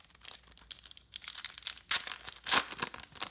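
Wrapper of a Topps Star Wars Holocron trading card pack crinkling and tearing as the pack is pulled from the box and ripped open: a run of irregular sharp crackles, loudest in the second half.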